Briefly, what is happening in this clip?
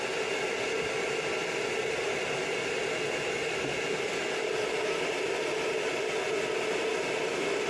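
Pet grooming dryer on a stand arm running steadily, blowing air over a long-haired miniature dachshund's coat: an even rush of air with a low hum and a faint high whine.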